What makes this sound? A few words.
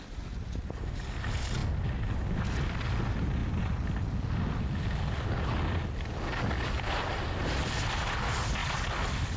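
wind noise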